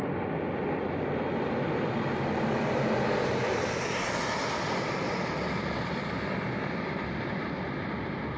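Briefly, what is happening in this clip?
Antonov An-22 Antei's four turboprop engines and contra-rotating propellers running loud and steady as the heavy transport rolls along a dirt runway, a low droning hum over a rushing noise.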